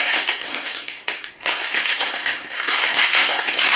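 Crinkling and rustling of the white wrapping sheet around a new camera body as it is handled and unwrapped. It comes in irregular bursts, with a short lull about a second in.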